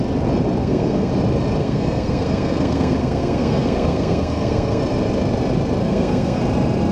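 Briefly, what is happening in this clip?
ATV engine running steadily while the quad is ridden along a gravel trail.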